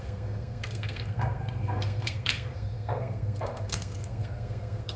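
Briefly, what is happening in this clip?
Kitchen knife clicking and tapping against a plastic plate as dates and nuts are cut into small pieces: faint, irregular clicks over a low steady hum.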